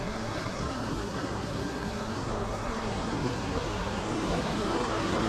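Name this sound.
ocean surf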